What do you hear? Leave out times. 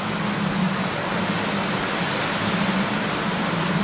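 Steady urban background noise: an even hiss over a constant low hum, the sound of distant road traffic.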